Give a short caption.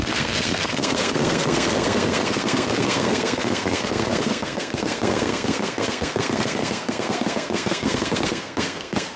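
Aerial fireworks display: shells bursting in a dense, continuous barrage of overlapping bangs and crackling.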